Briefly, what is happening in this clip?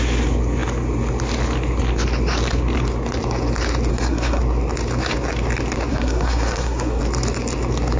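A hamster chewing and tearing at a paper towel: faint, continuous crinkling with small rips and many quick, irregular ticks, over a steady low hum.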